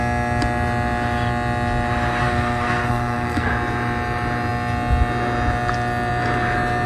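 Schumacher MC1281 battery charger's transformer giving a faint, steady hum of several held tones while it charges a car battery.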